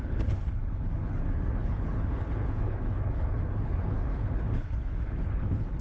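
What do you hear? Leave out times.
Inside the cabin of a 1978 Datsun 280Z cruising on the highway: its straight-six engine running at an even speed under steady road and tyre noise.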